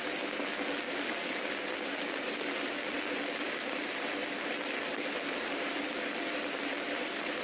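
Steady hiss of static noise with a faint, constant high-pitched whine, and a single faint click about four and a half seconds in.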